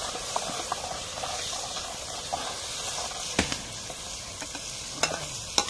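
Mutton frying and sizzling in a metal pot over a wood fire while a ladle stirs it. Several sharp clicks come in the second half.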